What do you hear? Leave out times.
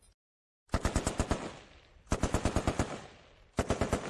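Machine gun firing in about a dozen short bursts of rapid shots, with brief pauses between them.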